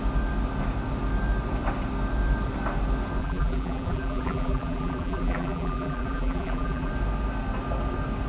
Sound effects > Objects / House appliances
Our dryer doing its job.
appliance, clothes, dryer, laundry, washing